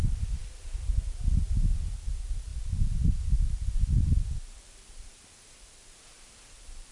La Paz, Bolivia - Mallasa
por Fernando Hidalgo
Our Lady of Peace, Bolivia, 9 December 2012, 11:16